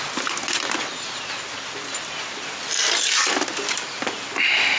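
Handling noise from a TV's circuit board being picked up and turned over: a few light clicks, then a rustling scrape about three seconds in, and a shorter scrape near the end.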